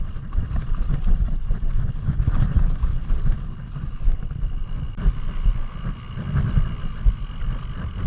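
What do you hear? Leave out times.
Wind rumbling over the microphone of a mountain bike's riding camera as the bike rolls down a rough snowy and stony track, with a few sharp knocks from the bike part way through.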